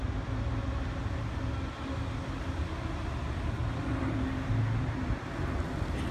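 Steady outdoor rumble with a rushing hiss, with no single event standing out.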